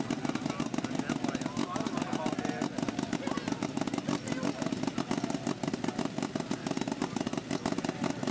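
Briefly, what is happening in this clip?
Autocross car engine running steadily at low revs, a loud, fast, even pulse with no change for the whole stretch, under indistinct voices.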